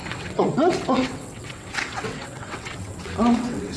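Brief spoken exclamations from a person's voice, once about a second in and again near the end, with a single sharp click about two seconds in.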